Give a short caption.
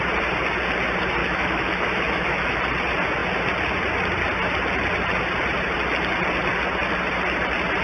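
Steady outdoor background hiss picked up by the nest camera's microphone.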